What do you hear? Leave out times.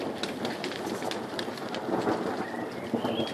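Thunderstorm: steady rain with sharp drops ticking on nearby surfaces, over a continuous low rumble of thunder.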